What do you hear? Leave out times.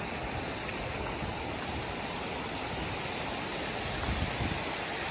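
A shallow mountain stream running over rocks, heard as a steady rush of water.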